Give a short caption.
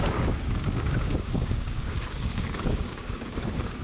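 Wind buffeting an action camera's microphone on a mountain bike at speed, over the rumble of knobby tyres rolling on a dirt trail, with occasional knocks and rattles from the bike going over bumps.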